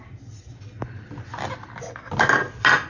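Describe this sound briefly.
Hard plastic parts of a DriveMo cordless handheld vacuum being handled, fitted together and set down on a table: irregular clacks and knocks.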